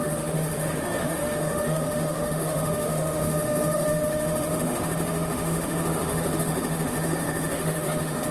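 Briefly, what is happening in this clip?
Bell 206B-3 JetRanger's Allison 250 turbine engine and rotor running on the ground after start, heard from inside the cabin: a steady high turbine whine over a low hum.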